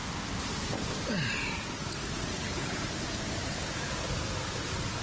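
Steady rushing roar of a waterfall. About one and a half seconds in, one short sound falls in pitch above it.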